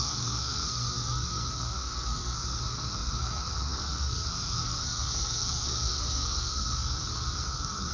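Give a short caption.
Chorus of cicadas calling in the woods.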